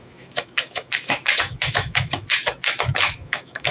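A quick, irregular run of about twenty light clicks and taps, a few a second, starting about half a second in and lasting about three seconds.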